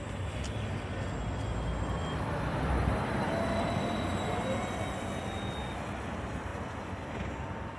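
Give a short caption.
City transit buses in street traffic.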